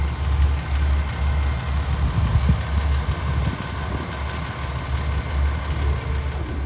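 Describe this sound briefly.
Diesel railcars idling in a train yard: a steady low engine rumble.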